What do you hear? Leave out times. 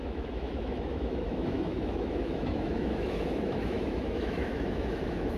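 Alstom-built R160A subway train pulling into an underground station.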